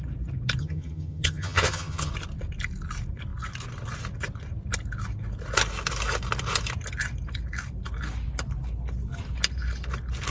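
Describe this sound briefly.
Close-miked chewing and crunching of McDonald's fries and a burger.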